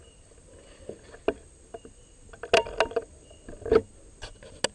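Air rifle shot at a flying fox roosting in a tree canopy: a cluster of sharp cracks and knocks from about two and a half seconds in, the loudest at its start, with leaves rustling and a few more snaps near the end as the hit bat falls through the branches.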